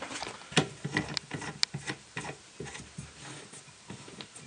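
Scattered light clicks, taps and rubbing as a plumbing union fitting on copper pipe is handled and hand-tightened, with the strongest knock just under a second in.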